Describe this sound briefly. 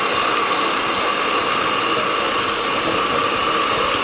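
Electric hand mixer running steadily, its motor whining as the twin beaters whip egg yolks with sugar in a ceramic bowl.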